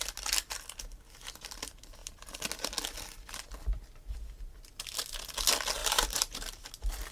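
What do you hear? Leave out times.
Foil trading-card pack wrappers crinkling and tearing open by hand, in several separate bursts of rustling.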